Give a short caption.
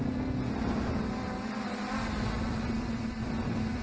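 F450 quadcopter's brushless motors and propellers humming steadily, heard from the camera on its frame, the pitch shifting several times as the throttle changes. Wind rumbles on the microphone underneath.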